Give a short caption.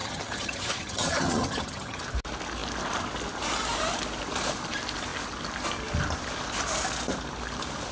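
Oxtail simmering in gravy in a frying pan.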